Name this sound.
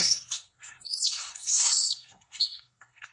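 monkey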